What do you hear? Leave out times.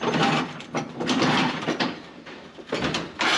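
Motor of a hydraulic stair-climbing dolly whining in repeated start-stop runs as it lifts a strapped water heater of about 300 pounds up the steps.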